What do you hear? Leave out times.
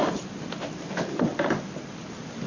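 Irregular metal clicks and knocks of a long wrench working the rear axle nut on a Kawasaki Ninja 650 as the nut is snugged up, with a few sharper clanks among them.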